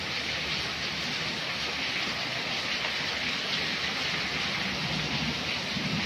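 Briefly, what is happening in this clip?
Heavy rain falling steadily.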